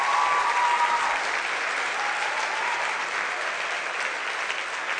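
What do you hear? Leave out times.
Audience applause.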